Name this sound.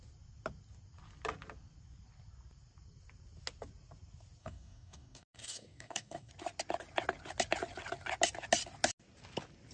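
stirring spoon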